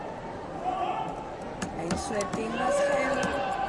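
A series of sharp slaps of bare feet striking foam taekwondo competition mats as the fighters bounce and step, over voices in a large hall.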